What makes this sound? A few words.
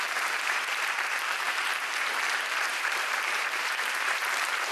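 applause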